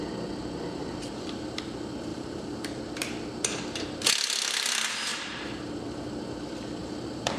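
DeWalt cordless impact driver hammering on a bolt for about a second, among scattered clicks and knocks of tools being handled.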